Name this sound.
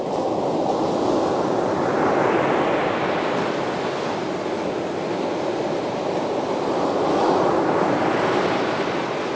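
ocean waves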